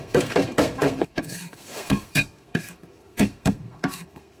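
Cleaver chopping garlic on a thick round wooden chopping block: a quick run of about five sharp chops in the first second, then single chops at uneven gaps.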